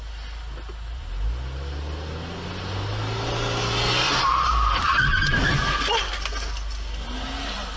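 A car engine revving up, its pitch climbing over a couple of seconds, then tyres squealing loudly about four and a half seconds in, with a few sharp knocks, as a car skids under hard braking or a sharp swerve. Steady road and engine noise follows.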